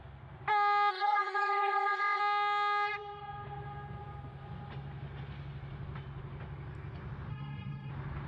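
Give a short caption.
Diesel-electric rail motor 63RM, powered by two Detroit Diesel 6-71 engines, running as it approaches.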